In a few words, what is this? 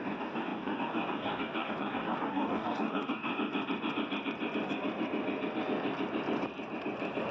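model train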